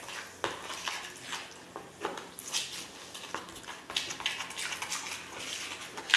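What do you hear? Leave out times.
Metal spoon stirring a thick red pepper-paste sauce in a ceramic bowl, with irregular clinks and scrapes against the bowl.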